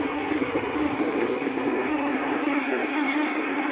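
Tractor engine running steadily under way, heard from inside the closed cab as a constant drone with a strong low hum.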